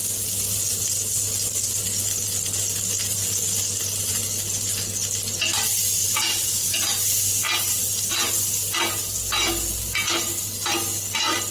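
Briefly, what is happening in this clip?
Butter sizzling as it melts and foams on a nonstick ridged grill pan, with a metal spoon scraping across the pan's ridges as it spreads the butter.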